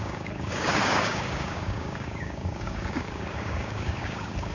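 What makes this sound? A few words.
waves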